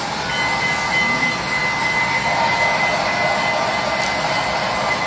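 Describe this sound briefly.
Model train hopper cars rolling steadily along the layout track, a continuous rumble of small wheels on rail.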